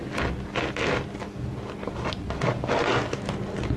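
Hands handling a crusty baguette: a series of short crackling rustles as the bread crust is pressed shut over a grated-cheese filling, the longest about three seconds in.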